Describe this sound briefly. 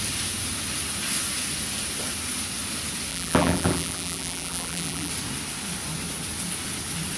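Food sizzling as it is stir-fried in a hot stainless steel wok, a wooden spatula stirring through it.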